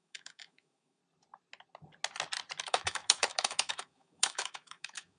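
Typing on a computer keyboard: a few scattered keystrokes, then a quick run of typing about two seconds in and a shorter run after a brief pause.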